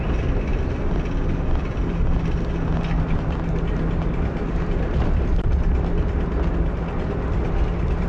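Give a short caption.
Bicycle ride sounds: the rear freewheel hub ticking in a steady ratchet pattern, with creaks and rattles from the bike and tyre-on-asphalt noise.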